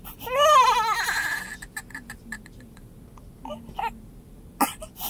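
Newborn baby crying: one long cry about half a second in, pitched up then falling away, then a few short weaker cries and a sharp click near the end.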